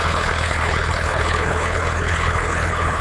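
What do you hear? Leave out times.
Fiat 480 tractor's three-cylinder diesel engine running steadily under load while pulling a tillage implement.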